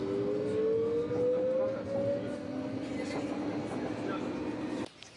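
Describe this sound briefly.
Berlin U-Bahn train pulling away from a station, heard from inside the carriage: the traction motors' whine climbs steadily in pitch over a lower steady hum as the train accelerates.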